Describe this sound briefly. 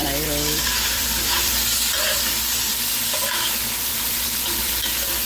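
Onions, bell peppers and freshly added diced tomatoes sizzling in a black cast-iron pot. A metal spoon stirs them and scrapes now and then across the iron.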